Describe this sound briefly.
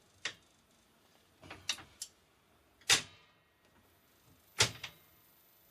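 Irregular metallic clicks, clinks and rattles of pliers working on an M6 threaded rod fitted through a table saw's rip-fence lock lever, with a few sharper clacks.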